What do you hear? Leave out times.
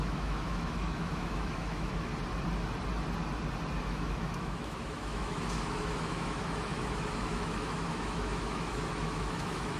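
Steady mechanical drone and rush of bakery machinery, with a low hum underneath.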